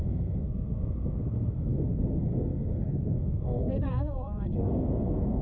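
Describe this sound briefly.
Wind rushing over the camera's microphone in flight under a tandem paraglider, a steady heavy buffeting. Short voice sounds come through it now and then.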